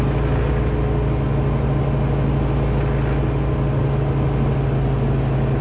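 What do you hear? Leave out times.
Aquila A210's Rotax 912 four-cylinder engine and propeller running steadily.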